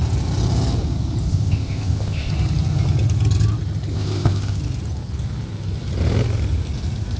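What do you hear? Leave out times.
A column of motorcycles, mostly Harley-Davidsons, riding past one after another. Their engines run in a continuous low drone, swelling louder several times as single bikes pass close.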